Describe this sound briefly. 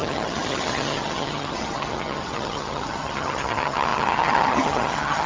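Steady hiss of tyres rolling on wet pavement, mixed with wind on the microphone.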